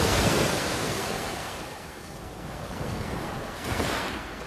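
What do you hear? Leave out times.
Sea waves breaking and washing onto the shore.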